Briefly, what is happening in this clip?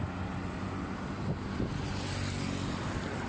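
Road traffic: cars and other vehicles driving past on a multi-lane road, steady tyre and engine noise.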